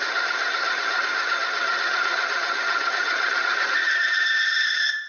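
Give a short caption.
Oil film strength testing machine running under load: its electric motor spins the test roller against the weighted sample in hot oil, making a loud, steady grinding whine with one strong high tone.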